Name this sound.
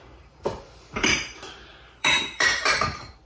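dishes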